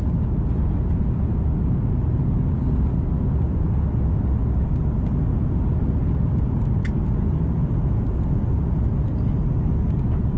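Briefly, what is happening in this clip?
Steady low rumble of a jet airliner's engines and rushing air, heard from inside the passenger cabin during the climb just after takeoff, with a few faint clicks.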